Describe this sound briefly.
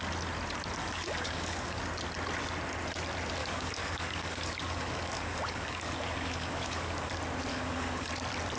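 Rhine river water lapping and splashing at the bank, full of small quick splashes, over a steady low drone.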